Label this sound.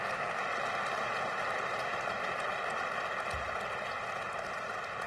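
applause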